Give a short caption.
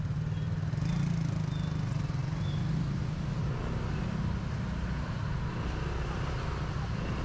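Street traffic: a steady low rumble of passing road vehicles.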